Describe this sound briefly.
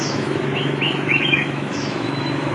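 Small birds chirping in short, repeated downward-sliding chirps, over a steady low hum and street background noise.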